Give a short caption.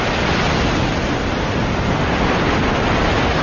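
Sea waves washing onto the shore.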